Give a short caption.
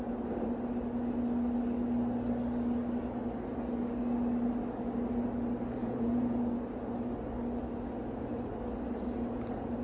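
Steady mechanical drone of an underground railway station platform.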